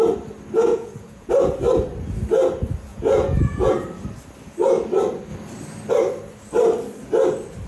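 A dog barking repeatedly, about fifteen short barks, some in quick pairs.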